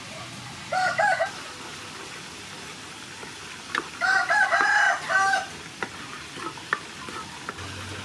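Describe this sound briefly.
A thick sauce of hoisin, chili sauce and sugar sizzles in a frying pan as a wooden spatula stirs it, with a few light taps and scrapes against the pan.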